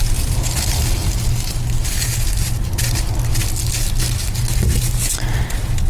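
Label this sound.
plastic bag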